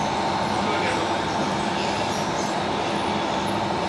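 Steady running noise of radio-controlled scale trucks and construction machines: a dense mechanical hum with a thin steady whine over it.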